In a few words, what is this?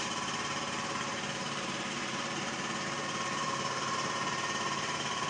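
air compressor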